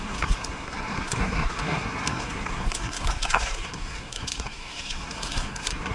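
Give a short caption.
Mountain bike ridden over a bumpy dirt track, its chain and frame rattling with sharp clicks and knocks over a steady low rumble of tyre and wind noise.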